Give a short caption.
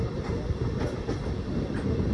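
Casaralta MDVC passenger coach running at speed, heard from inside: a steady rumble of the running gear with wheels clicking over rail joints.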